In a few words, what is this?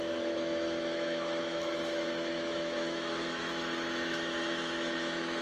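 boat engine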